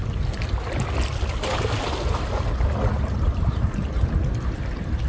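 Small waves lapping and splashing against shore rocks, with a louder splash about two seconds in, over a steady low rumble.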